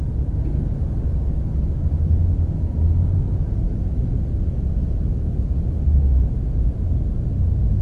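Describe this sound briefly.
Wind buffeting the microphone.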